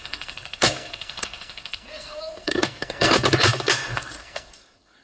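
Airsoft gunfire: single sharp cracks about a second in and half a second later, then a rapid cluster of shots between about three and four seconds in, with a brief voice just before it. The sound cuts off abruptly near the end.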